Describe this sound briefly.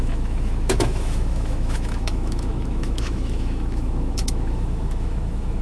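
A 2002 BMW E46 320d's four-cylinder turbodiesel idling steadily with the heater on, heard as a low, even hum inside the cabin.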